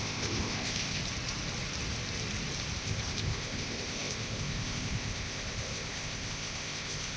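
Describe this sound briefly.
Heavy rain pouring steadily onto wet pavement, an even, unbroken hiss of downpour.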